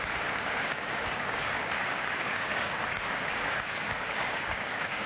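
Studio audience applauding steadily: dense, even clapping from many hands.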